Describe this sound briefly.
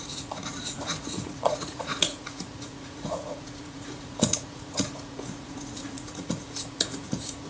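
A scalpel blade working under leatherette on a Rolleiflex Automat camera's metal body to lift the covering: a run of small irregular scratches and light metallic ticks.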